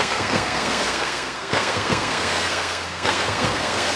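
Museum flash-flood exhibit sending a loud rush of water down a rock canyon. It starts suddenly and surges again twice.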